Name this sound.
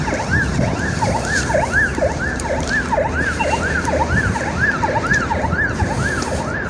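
siren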